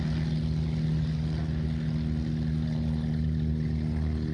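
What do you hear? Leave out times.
Light piston-engine airplane running with a steady, low propeller drone that holds one pitch throughout.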